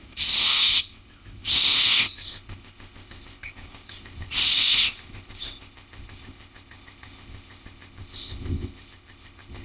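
Common myna nestlings giving three harsh, hissing begging calls, each about half a second long, the first two a second apart and the third about three seconds later.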